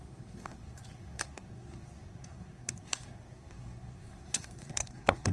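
About ten small, sharp clicks and taps at irregular intervals, the loudest a pair near the end, over a faint steady hum.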